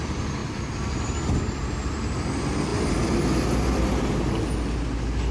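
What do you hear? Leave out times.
Hino heavy truck's diesel engine working through deep mud.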